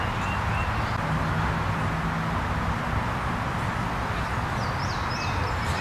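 Steady outdoor background noise with a few short bird chirps, a couple near the start and a few more about four and a half seconds in.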